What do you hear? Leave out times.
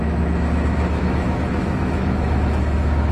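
Class 66 diesel-electric freight locomotive, with its EMD two-stroke V12, hauling a container train past at close range: a deep engine rumble.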